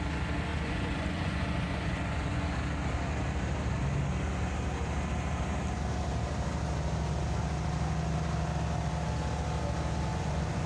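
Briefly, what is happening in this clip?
A passenger boat's engine running steadily, heard from inside the cabin as a constant drone with a low hum.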